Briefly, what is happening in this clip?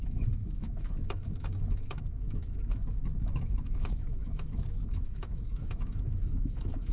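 1996 Ford F-150 pickup heard from inside the cab while driving slowly, a steady low engine drone.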